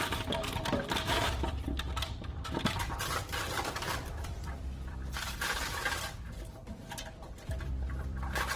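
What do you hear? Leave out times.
Twin-shaft shredder's cutter discs tearing into a soft orange spiky toy ball.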